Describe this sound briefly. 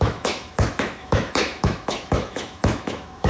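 A soccer ball being juggled.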